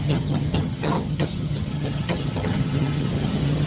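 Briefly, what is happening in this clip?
Gas wok burner running with a steady low rush while a metal ladle clanks and scrapes irregularly against a steel wok, stir-frying vegetables with a sizzle and hiss of steam.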